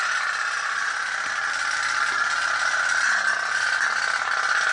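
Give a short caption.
Toy pop-pop steam boat running under candle heat: its boiler diaphragm flexes rapidly, a steady fast rattle.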